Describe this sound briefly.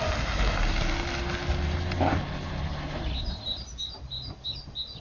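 Toyota Corolla hatchback driving slowly up a dirt driveway and coming to a stop, its engine and tyres making a steady rumble.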